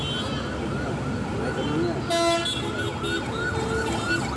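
A vehicle's siren-type horn warbling in quick rising-and-falling yelps, about three a second, with a short, bright horn toot about two seconds in, over a steady rumble of traffic.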